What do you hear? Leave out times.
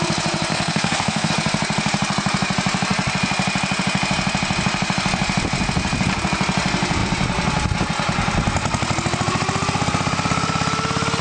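1947 Clifford Mk1 two-wheeled tractor's JAP engine running steadily under load while it pulls a plough through soil, a loud, fast chattering beat.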